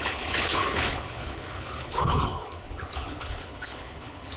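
Shower water running and splashing over a person standing under it, with one short loud bump about two seconds in.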